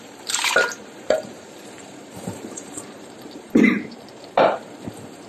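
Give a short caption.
Hot water being poured into a pan of beef and raw plantain roast and stirred in with a spatula: wet splashes and scattered clinks and scrapes of the spatula against the non-stick pan.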